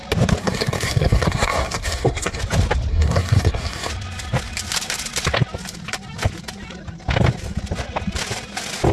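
Irregular knocks and clicks with rustling as a small cardboard box and plastic parts bags are opened and small metal parts and a hose are set down on a wooden workbench.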